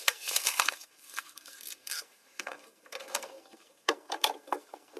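Handling noise from a luthier's hands: crinkling of plastic packaging, then a run of small clicks and scrapes as a large replacement volume potentiometer is worked through the f-hole of a semi-acoustic guitar. The busiest rustling is in the first second.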